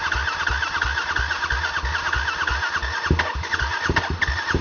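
Electric starter cranking an enduro motorcycle's engine, a steady churning with about four compression beats a second, without the engine catching.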